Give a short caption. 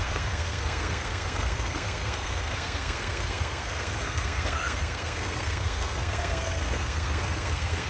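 Steady background hiss with a low rumble underneath.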